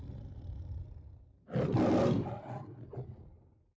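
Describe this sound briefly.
The Metro-Goldwyn-Mayer logo's lion roar: two loud roars in quick succession, a quieter stretch.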